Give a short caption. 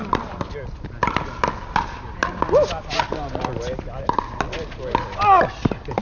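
Pickleball paddles striking a hard plastic ball during doubles rallies: sharp pops at irregular intervals, some loud and close, with the ball bouncing on the court between hits.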